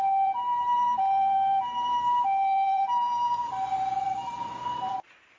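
Japanese ambulance's two-tone siren alternating a high and a low note, about one high-low cycle every 1.3 seconds, with a low vehicle hum beneath. It cuts off suddenly about five seconds in.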